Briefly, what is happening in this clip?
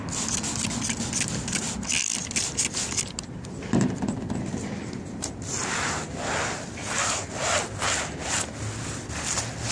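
Clay lube sprayed in a few hissing bursts and the bottle knocked down onto the hood.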